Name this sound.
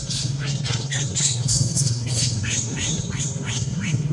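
monkey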